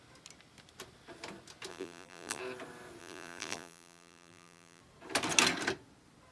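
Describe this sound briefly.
Emerson EV787 VHS VCR's tape transport mechanism whirring and clicking as playback is stopped and the tape is unloaded.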